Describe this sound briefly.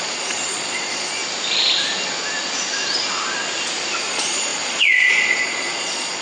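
Outdoor ambience with a steady hiss and a few short, faint high-pitched animal calls.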